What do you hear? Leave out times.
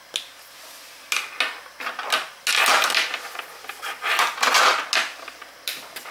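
Paper and stationery being handled on a desk while journaling: a couple of sharp clicks.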